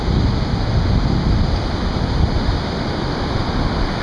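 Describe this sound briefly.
Surf breaking and washing up the beach in a steady rush, mixed with wind buffeting the microphone.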